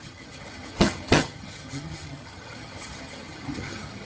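Two sharp pops of boxing gloves striking focus mitts in quick succession, a one-two about a third of a second apart, about a second in.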